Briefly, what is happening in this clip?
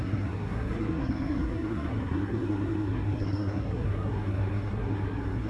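Stainless steel industrial shredder and bone breaker running empty.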